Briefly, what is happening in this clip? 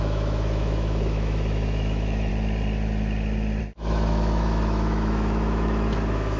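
Kubota L2501 compact tractor's three-cylinder diesel engine running steadily while the loader bucket works a pile of dirt.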